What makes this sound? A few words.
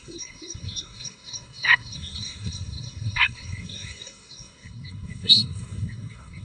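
francolin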